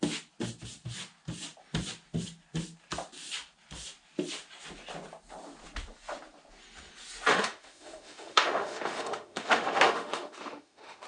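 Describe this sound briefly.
Hands rubbing and smoothing a wall sticker and its paper sheet against a painted wall in many quick strokes.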